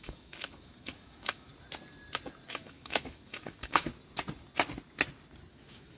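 A run of irregular sharp clicks and knocks, two or three a second, loudest and densest in the middle.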